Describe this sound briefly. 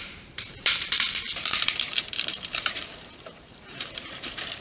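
A bear rummaging at a bait barrel.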